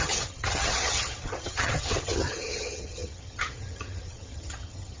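Hands kneading and pressing a moist homemade fish-bait dough in a plastic basin: faint squishing and rustling with a few soft knocks, dying away after about three seconds.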